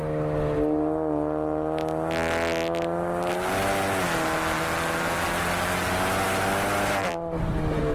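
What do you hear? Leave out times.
Tuned turbocharged 2.0-litre four-cylinder of a Honda Accord 2.0T, with aftermarket turbo and exhaust, pulling hard on a track lap: the revs climb steadily under full throttle, with a loud rush of wind over the outside-mounted microphone at high speed.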